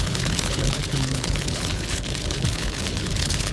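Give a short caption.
Heavy rain hitting a moving car's windshield and body, heard from inside the cabin as a steady dense hiss of many drop hits over a low rumble of tyres and engine.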